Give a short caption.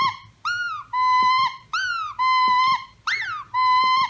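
A dog's squeaky plush toy squeaking over and over in a steady rhythm.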